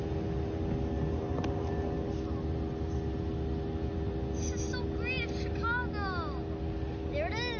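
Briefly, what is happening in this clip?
Airbus A319 passenger cabin during the climb after takeoff: the jet engines and airflow make a loud, steady low rumble with several constant hums.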